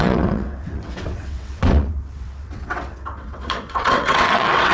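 Empty plastic diesel tank being tipped and handled on a table: knocks against the hollow tank, a sharp bump about one and a half seconds in, then a stretch of scraping and rattling near the end as a nut on a string is worked through it.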